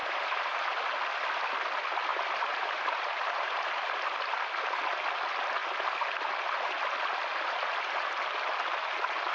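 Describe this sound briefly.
Small woodland stream cascading over rocks into a shallow pool: a steady, even splashing rush of water.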